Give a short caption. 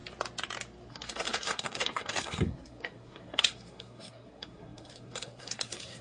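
Paper butter wrapper crinkling and rustling, with scattered light clicks, as a stick of butter is unwrapped and set into a stainless steel mixing bowl.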